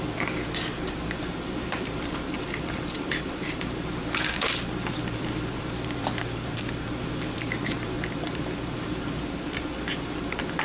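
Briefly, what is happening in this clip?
Kitten eating from a small plastic bowl held up to it: scattered short crunches and clicks, bunched in a few clusters, over a low steady hum.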